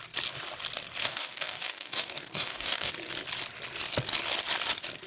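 Plastic sachet of rice flour crinkling and crackling continuously as hands squeeze and work it open to empty the flour into a bowl.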